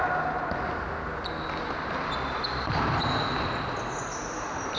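Futsal play in a large echoing hall: a ball is struck with a loud, sharp thud about three seconds in, after a lighter knock near the start, with short high squeaks of shoes on the court in between.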